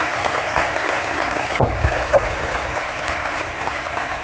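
An audience applauding in a large hall, gradually dying down. A single sharp thump about two seconds in stands out above the clapping.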